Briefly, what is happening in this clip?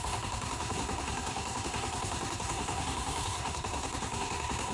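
Small diesel engine of a mini crawler tractor running steadily, with a rapid, even chugging beat, while its hydraulic backhoe arm is being worked.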